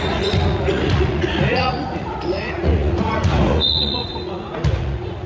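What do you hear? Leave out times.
Basketball being dribbled and bouncing on a hardwood gym floor.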